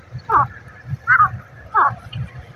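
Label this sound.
francolin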